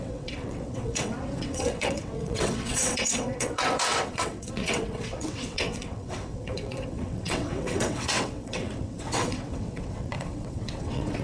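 Plastic weights clicking and clacking against the pegs of a plastic math balance as they are hung on and taken off the beam, a scattered run of sharp clicks. The clicks are busiest about two and a half to three and a half seconds in.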